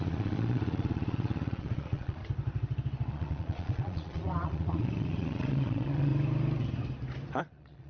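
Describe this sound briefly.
A motorcycle engine running close by.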